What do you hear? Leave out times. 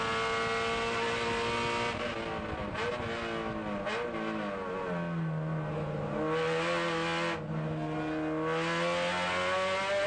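Race-prepared Honda Civic's K24A2 four-cylinder engine heard from inside the cabin, working hard on track. Its pitch climbs under acceleration.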